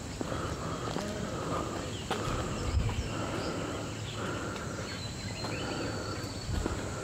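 Forest ambience: insects keep up a steady high hum while a mid-pitched call repeats roughly once a second, with a short thin whistle near the middle. Footsteps start to scuff in near the end.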